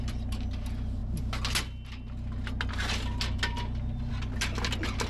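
Metal bed-frame rails clanking and scraping against one another as they are stood upright and shoved together in a pickup's bed: a quick, irregular run of sharp metallic clinks. Under it is the steady hum of the truck's idling engine.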